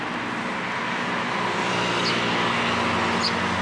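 Road traffic: a motor vehicle's engine hum growing louder as it approaches during the second half. Two brief, faint bird chirps sound over it.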